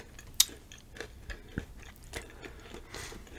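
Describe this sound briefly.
Close-miked crunching and chewing of chocolate-covered potato chips.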